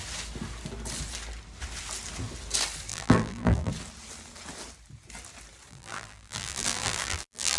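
Clothes iron sliding over baking paper on a plastic sheet, heat-fusing the plastic around crisp packets, with the plastic rustling as the sheet is handled and turned over. Two sharp thumps a little past three seconds in are the loudest sounds.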